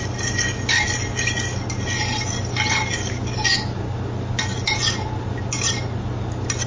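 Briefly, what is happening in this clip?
A liquid batter of milk, beaten eggs and cream being stirred in a bowl, a utensil clinking against the bowl.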